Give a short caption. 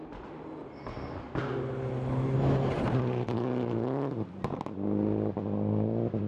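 Rally cars at speed on gravel stages, engines revving hard and rising and falling in pitch through gear changes as they pass, in several loud passes.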